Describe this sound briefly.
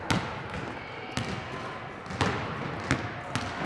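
Basketballs bouncing on a hardwood gym floor.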